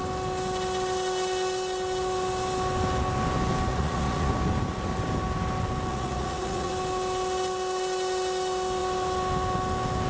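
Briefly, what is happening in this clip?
The electric motor and propeller of an FPV radio-controlled plane whining steadily in flight, heard from the onboard camera with wind rumbling on the microphone.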